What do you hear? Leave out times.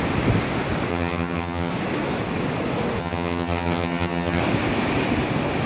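Sea surf washing on a sandy beach: a steady, even rush of waves.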